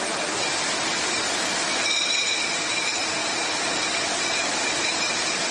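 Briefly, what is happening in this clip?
Glass bottle labeling line running: a steady mechanical clatter from the conveyor and labeler, with glass bottles clinking against each other and a faint, steady high whine that fades in and out.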